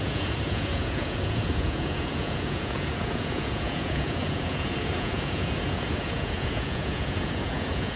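Steady city-street background noise: a constant low rumble, like traffic, with a faint thin tone running through it and no single event standing out.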